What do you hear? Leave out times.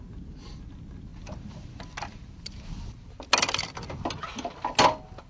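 Metal clicks and clacks of a belt-fed machine gun being handled with its feed cover open.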